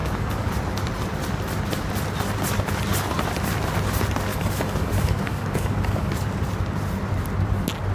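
Running footsteps of trainers on a concrete path, quick repeated strides passing close. A single sharp click sounds just before the end.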